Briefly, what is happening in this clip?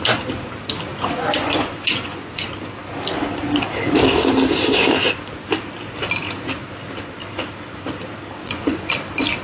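Close-up eating sounds of noodle soup: chewing and slurping, with chopsticks and a metal spoon clicking many times against a ceramic bowl.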